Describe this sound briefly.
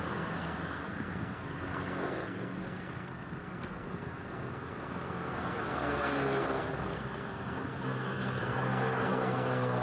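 City street traffic: steady road noise with a motor vehicle engine passing close.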